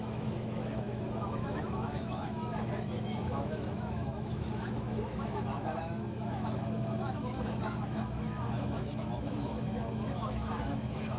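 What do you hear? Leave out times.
Inside a moving MTR K-train carriage: a steady low hum with the train's running rumble, and passengers talking over it.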